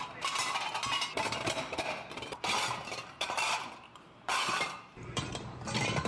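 Stainless steel rice bowls and lids clinking and clattering against each other as they are handled and stacked, many quick metallic knocks with a short ring after each.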